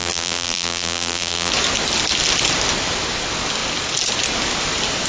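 Thin plastic packaging bag crinkling in short clusters as it is handled and opened, over a steady high-pitched whine.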